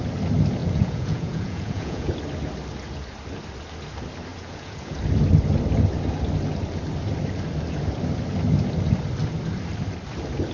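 Thunderstorm: low rolling thunder over steady rain. The rumble eases off about three seconds in and swells again about two seconds later.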